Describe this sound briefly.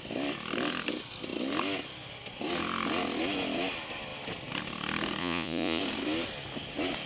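Dirt bike engines revving up and down as the throttle is opened and closed on a tight trail, the engine pitch rising and falling over and over. A few short rushes of noise cut in along the way.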